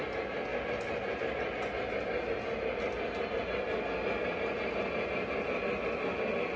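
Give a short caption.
Model Union Pacific Big Boy steam locomotive pulling a train of double-stack container cars around curved track: a steady running rumble of the train that grows louder as it approaches.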